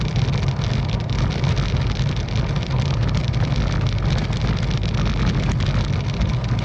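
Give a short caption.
Specialized Tarmac SL7 road bike on Roval Terra CLX wheels riding at speed: a steady rumble of tyres on the road with constant small rattles and knocks.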